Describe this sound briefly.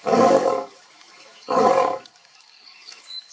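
Male lion roaring.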